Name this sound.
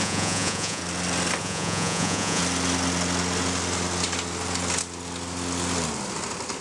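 lawnmower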